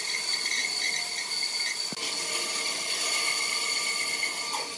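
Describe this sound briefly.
Bandsaw running and cutting a thick block of glued-up wood along a curved line.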